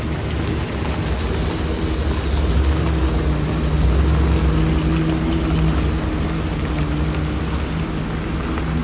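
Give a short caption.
Plow truck engine running as the truck works the lot.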